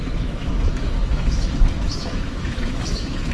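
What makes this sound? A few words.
fountain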